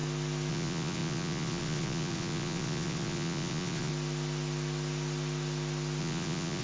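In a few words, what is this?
electrical hum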